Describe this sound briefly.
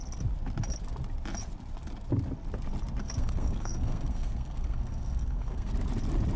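Suzuki Jimny Sierra driving on a rough dirt forest road: steady engine and tyre rumble with frequent knocks and rattles from the bumpy surface.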